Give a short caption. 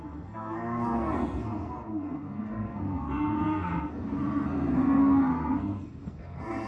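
Herd of white zebu cattle mooing, many calls overlapping and following one another without a break.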